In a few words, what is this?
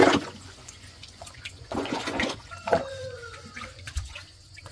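water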